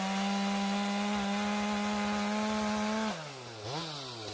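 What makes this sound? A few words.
chainsaw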